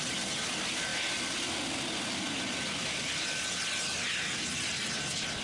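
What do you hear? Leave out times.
Boeing 737-200's Pratt & Whitney JT8D turbofan engines running at taxi power as the jet passes and moves away.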